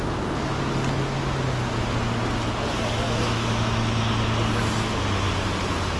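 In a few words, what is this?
boat motor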